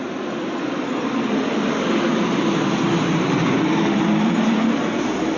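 Road traffic noise: a vehicle passing by, its sound swelling to a peak partway through and easing off near the end.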